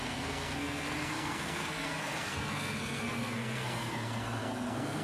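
Several claimer-class race cars lapping together, their engines revving and easing off so that the engine notes rise and fall in pitch.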